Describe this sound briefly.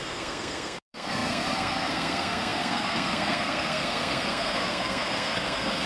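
Rushing water of a rocky mountain stream tumbling over stones, steady and unbroken.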